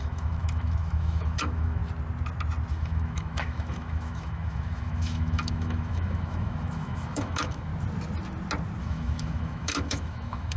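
A handful of sharp metal clicks and taps as a steel pick works the retaining clip off the ball-socket end of a hood gas strut. Under them runs a steady low hum.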